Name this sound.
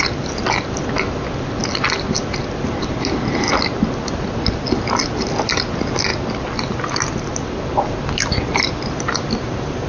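chewing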